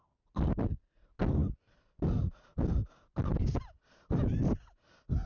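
A man's voice making a quick series of short, breathy gasps and exclamations of surprise, about eight in all, each under half a second.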